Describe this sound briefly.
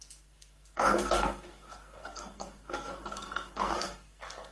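Handling noise of hand tools: a few light clicks.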